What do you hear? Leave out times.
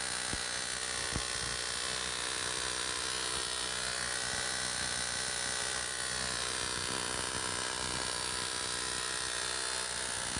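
High-voltage arc of an ignition-coil-driven Cockcroft-Walton voltage multiplier, buzzing loudly and steadily with a few sharp snaps.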